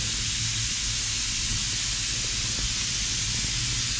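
Steady even hiss with a low hum beneath it, with no distinct event: background room or equipment noise.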